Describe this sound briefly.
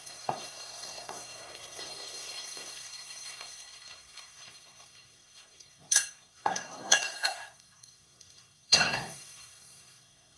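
Metal spoon stirring and scraping moist bulgur in a plastic bowl, a steady grainy hiss.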